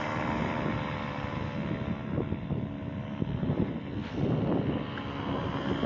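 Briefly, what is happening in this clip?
Paramotor engine and propeller droning as the paramotor flies past and climbs away.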